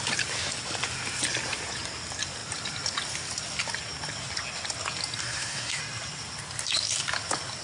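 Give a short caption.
Macaque chewing juicy fruit right at the microphone: irregular wet smacks and sharp mouth clicks over a steady low hum.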